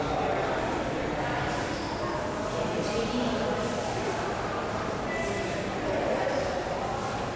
Soundscapes > Urban
AMBPubl Passage GILLE DARMSTADT Rode BFormat 13.49 4-48-24
3D, ambience, ambisonics, spatial